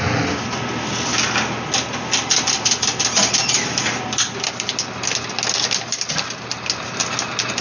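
Plastic seasoning sachet crinkling as it is torn and squeezed over a cup of instant noodles: a run of irregular sharp crackles starting about two seconds in.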